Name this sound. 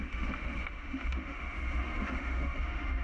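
mountain bike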